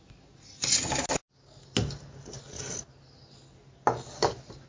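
A few separate scraping and knocking strokes. A loud scrape about a second in is cut off abruptly. A sharp one at about two seconds fades away, and two quick knocks come near the end.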